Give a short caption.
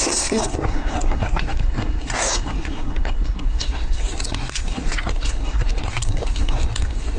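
Close-miked eating: chewing and wet slurping as meat is sucked and scraped out of a spiny lobster's head shell, with several louder slurps.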